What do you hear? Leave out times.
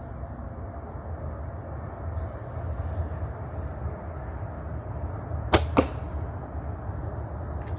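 Compound bow shots in a quiet yard.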